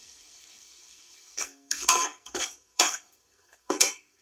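A metal spatula scraping and knocking against an aluminium pot as the frying food is stirred: about six sharp scrapes in the second half, after a faint steady sizzle of frying.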